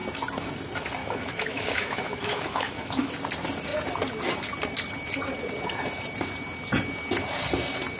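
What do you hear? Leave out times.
Close-up eating sounds: chewing and mouth noises, with scattered small clicks and taps as fingers mix rice and vegetables on a steel plate.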